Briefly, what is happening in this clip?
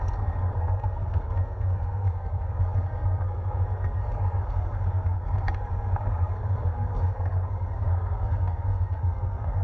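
Steady wind rumble and road noise from a bicycle riding on pavement, picked up by a handlebar-mounted action camera, with a couple of faint clicks.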